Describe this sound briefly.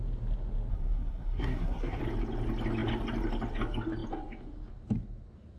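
Riding noise from a bicycle-mounted action camera: wind buffeting the microphone and tyre noise make a steady low rumble.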